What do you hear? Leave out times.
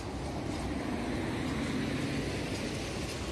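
Bangladesh Railway intercity passenger train rolling slowly past, its wheels clicking over the rail joints under a steady rumble.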